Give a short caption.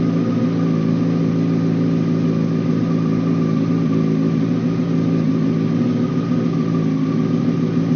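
2003 Yamaha YZF-R6's inline-four engine idling steadily through a Leo Vince carbon aftermarket exhaust.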